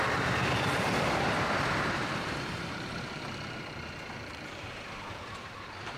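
Scania R500 tractor unit's V8 diesel engine and tyres as the truck passes close and drives off. The sound is loudest at the start and fades steadily as the truck moves away.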